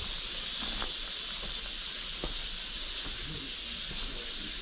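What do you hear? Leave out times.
Steady high-pitched chorus of summer insects with a fast pulsing shimmer, over the light crunch of footsteps on a dirt-and-gravel path.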